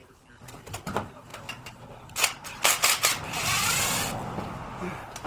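Scattered metallic clicks and clinks of bolts and tools being handled at the truck engine's water pump, with a brief burst of noisy whirring about three and a half seconds in.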